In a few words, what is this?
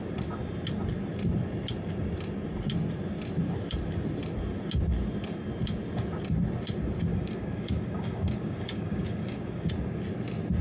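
wooden clock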